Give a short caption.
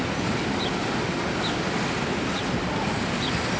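Empty coal hopper cars rolling past on the rails: a steady rolling noise of steel wheels on track.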